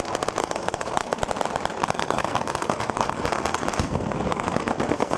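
A rapid, unbroken crackle of sharp bangs, many a second, like a string of firecrackers or a burst of automatic gunfire.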